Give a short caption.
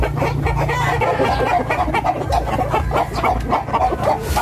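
A flock of backyard chickens clucking, with a rooster crowing now and then.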